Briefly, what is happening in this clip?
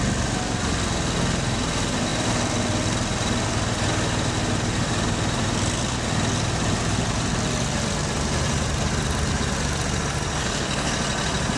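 Engine of an Argo 6x6 amphibious ATV running steadily while the machine swims through river water.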